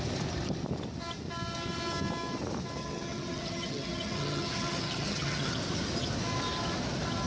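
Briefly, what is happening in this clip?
Road traffic with vehicle horns honking.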